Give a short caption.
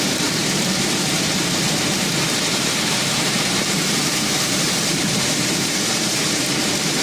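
Heavy rain on a moving car and its tyres on the flooded highway, heard from inside the car: a steady, dense rushing noise.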